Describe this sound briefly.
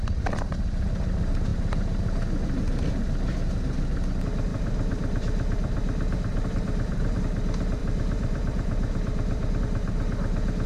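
Big twin-cylinder adventure motorcycle running on a dirt trail, its engine note rising and falling with the throttle.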